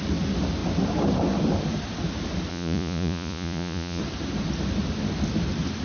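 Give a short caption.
Steady rain falling through trees under near-continuous rolling thunder.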